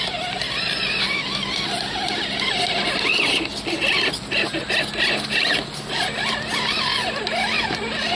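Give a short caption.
Electric motor and gear drivetrain of an RGT Jimny RC rock crawler whining, the pitch wavering up and down with the throttle as it crawls over dirt and sticks, with scattered clicks and crunches.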